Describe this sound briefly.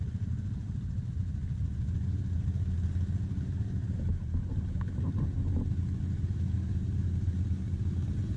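Quad (ATV) engine idling steadily close by.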